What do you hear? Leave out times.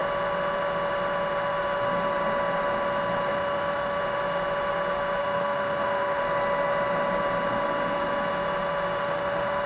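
A metal lathe with a geared headstock running at a steady speed, its gears giving a steady whine.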